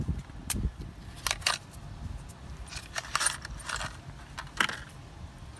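Metal tools clinking as a spark plug socket, extension bar and adapter are handled and fitted together, with a new spark plug going into the socket: a handful of sharp, separate clinks spread over several seconds.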